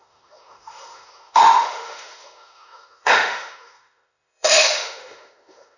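Three sharp metallic clanks, each trailing off briefly, as tin cans of tomatoes are knocked against and set down by an aluminum pot, with faint scraping of a silicone spatula in between.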